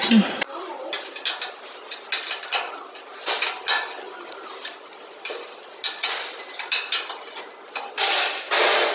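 Galvanised sheet-metal duct elbow section clinking and scraping as it is turned through a round duct elbow making machine. The clicks come irregularly, with a louder run of rasping scrapes near the end.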